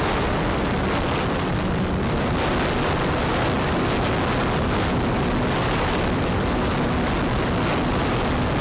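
Steady wind rush buffeting a camera microphone mounted on top of the wing of an E-flite Cessna 150 Carbon-Z electric RC plane in flight, with the plane's electric motor and propeller humming steadily underneath.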